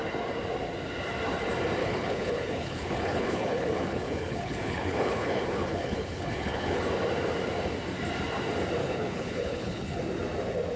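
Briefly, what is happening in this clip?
Electric passenger train passing through a railroad crossing, its wheels clattering over the rail joints.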